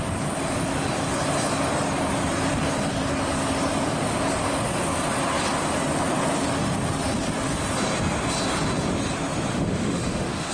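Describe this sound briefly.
Steady aircraft engine noise on an airport apron: a continuous drone with a thin high tone running through it.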